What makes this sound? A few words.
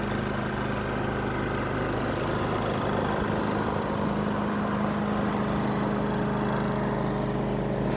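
lawn mower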